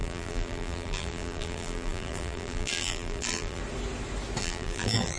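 Metal cutlery clinking and scraping on ceramic plates during a meal: a few sharp clinks, the loudest about two and a half, three and four and a half seconds in, over a steady low hum.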